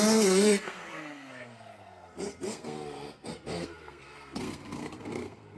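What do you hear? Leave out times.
Honda CR80 single-cylinder two-stroke dirt bike engine revving hard, its pitch swinging up and down.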